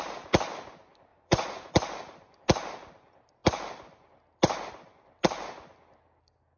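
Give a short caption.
Glock pistol fired, about thirteen shots in three groups.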